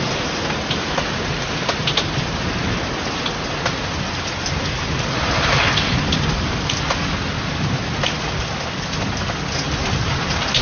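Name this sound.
thunderstorm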